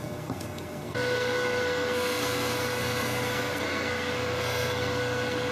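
A small electric fan running: a steady air noise with a steady low hum, starting abruptly about half a second in.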